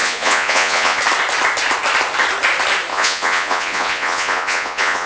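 Small audience applauding, many hands clapping together in a dense, steady patter.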